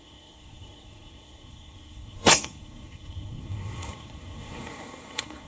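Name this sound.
gunshot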